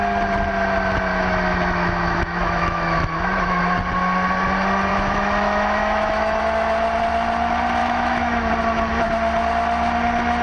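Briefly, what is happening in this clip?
Sport motorcycle's engine running hard at fairly steady high revs on a race track, its pitch easing and rising gently through the corners.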